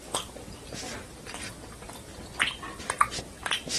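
A child chewing a mouthful of brownie with the mouth closed: faint, scattered wet smacks and clicks, coming more often in the second half.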